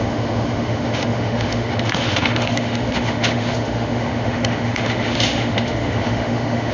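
Crispy fried chicken being pulled apart by hand in an aluminium foil takeaway tray: a few short crackles and clicks, the sharpest about one and a half and four and a half seconds in, over a steady low hum with a faint high whine.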